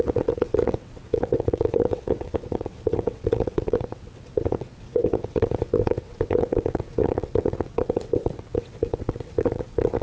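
Fingers tapping quickly on a hollow cork object, each tap a short hollow knock with a resonant ring. The taps come in irregular flurries, with short pauses about a second in and again around four seconds in.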